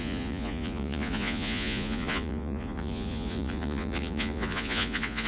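Close rustling and crinkling handling noise, with many small crackles throughout.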